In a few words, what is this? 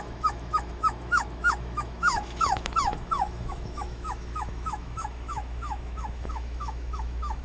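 puppy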